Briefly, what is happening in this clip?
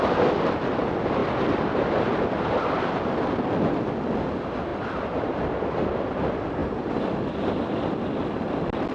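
Wind rushing over the microphone of a camera mounted by the front wheel of a moving DFxl velomobile, mixed with tyre noise on asphalt.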